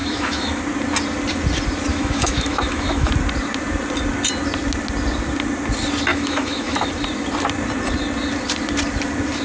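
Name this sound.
metal rods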